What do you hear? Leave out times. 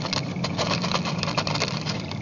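Whitetail buck feeding at a feeder pan.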